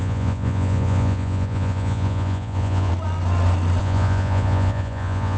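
An engine running steadily at idle: a low, even drone that does not change.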